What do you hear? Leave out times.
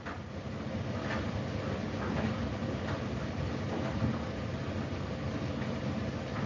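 Indesit IDC8T3 condenser tumble dryer running mid-cycle: a steady motor and fan hum with the drum turning, and occasional knocks from the tumbling load.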